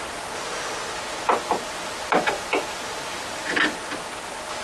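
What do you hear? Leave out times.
Scissors snipping a small bunch of stiff fish hair fiber into short lengths: about six sharp snips at uneven intervals, some in quick pairs.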